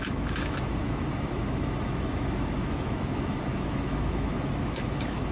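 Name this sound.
plastic bottle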